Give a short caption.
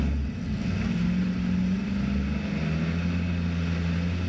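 Enduro race car's engine heard from inside the stripped cockpit, running loud under throttle, its pitch rising and falling several times as the driver gets on and off the gas.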